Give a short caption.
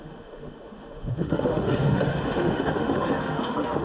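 Scuba diver breathing through a regulator underwater.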